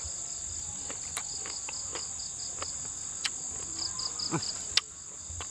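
Steady high-pitched chorus of insects, with a second, pulsing chirp beneath it, and a few sharp clicks over the top.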